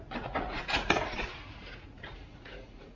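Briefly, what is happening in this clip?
Small cardboard box being opened and handled: flaps and packing rustling and scraping, with several sharper knocks.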